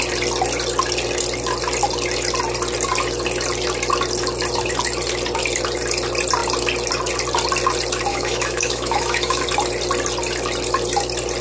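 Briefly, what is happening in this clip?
Pond filter splashing and bubbling at the water surface of a goldfish tub, a continuous patter of small drips and bursting bubbles over a faint steady hum.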